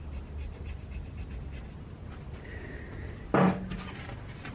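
A small piece of wood scraping on the copper commutator of a 1930s–40s Frigidaire repulsion-induction motor's armature held in a lathe, cleaning off its black deposit. The scraping comes as faint, evenly repeating strokes over a low steady hum. A single sharp knock, the loudest sound, comes just under three and a half seconds in.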